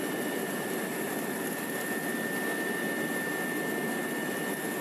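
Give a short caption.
Helicopter in flight heard from inside its cabin: a loud, steady drone of engine and rotors with a steady high whine running through it.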